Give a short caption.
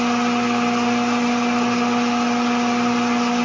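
A few light handling clicks.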